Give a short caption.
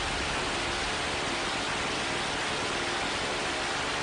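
Jet aircraft in flight: a loud, steady rushing roar with a low rumble underneath, even throughout, with no separate shots or pops.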